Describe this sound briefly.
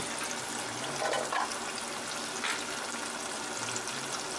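Battered chicken gizzards deep-frying in a pan of oil: a steady bubbling sizzle.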